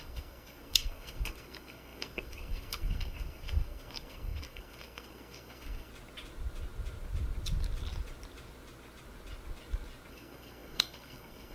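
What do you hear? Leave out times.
A person chewing food with the mouth close to the microphone: soft, low chewing sounds in spells, with a few sharp clicks.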